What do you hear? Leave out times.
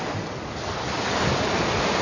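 Small waves breaking and washing up a sandy beach. The surf swells and ebbs.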